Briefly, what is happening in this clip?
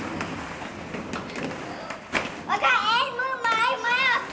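Children playing and calling out in a plastic ball pit.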